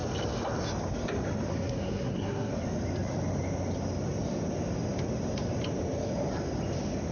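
Steady outdoor background noise with a thin, high, steady tone running through it, and a few faint clicks from handling about a half and one and a half seconds in.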